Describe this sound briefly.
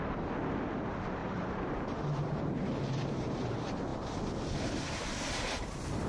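Wind rushing over the camera's microphone and snow scraping under the edges while riding fast downhill on a groomed piste.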